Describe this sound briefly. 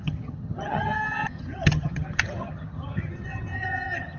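Jokgu rally: players' short shouts and calls, with a few sharp knocks of the ball being kicked and bouncing on the court.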